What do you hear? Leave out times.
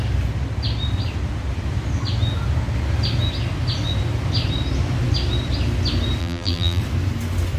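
A small bird chirping over and over, short high notes often in quick pairs, over a steady low background rumble.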